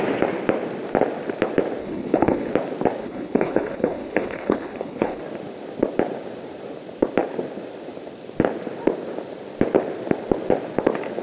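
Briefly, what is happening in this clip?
Distant fireworks going off all across a town: a dense, irregular run of bangs and pops over a constant low din of overlapping blasts.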